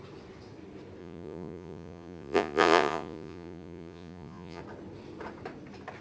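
Small metal hand tools clinking and clattering against each other and a plastic toolbox as they are handled, with a sharp knock and a louder clatter about two and a half seconds in, then a few light clicks.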